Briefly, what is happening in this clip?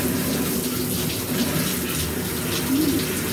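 Water running from a hand-held shower sprayer onto a Pomeranian's coat in a plastic grooming tub, rinsing out the conditioner.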